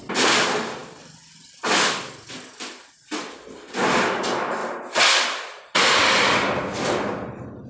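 Thin galvanized iron sheet flexing and rattling as hands press and handle it along its fresh bend, in about six loud, noisy bursts that start suddenly, the longest about six seconds in.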